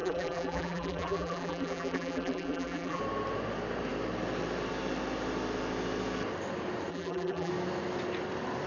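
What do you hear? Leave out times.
Engine running steadily.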